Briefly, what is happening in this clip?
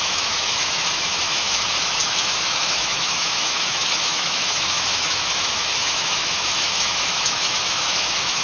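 Steady rain, a continuous hiss of falling rain with faint scattered drop ticks, used as an ambient background track.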